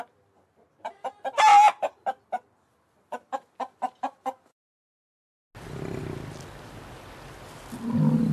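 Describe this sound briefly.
Animal calls from three clips in turn.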